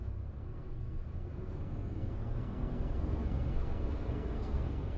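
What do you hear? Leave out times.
Isuzu Erga city bus's four-cylinder turbo-diesel engine, heard from inside the passenger cabin, running as the bus pulls away and gathers speed, growing steadily louder.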